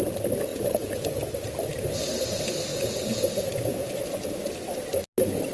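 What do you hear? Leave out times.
Muffled underwater sound of scuba breathing on a regulator: a steady bubbling gurgle.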